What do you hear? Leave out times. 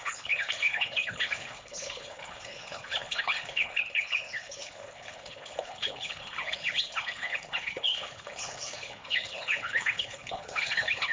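Yellow-vented bulbul singing long runs of rapid chattering, bubbly notes (the 'ropel' style), with a couple of short lulls.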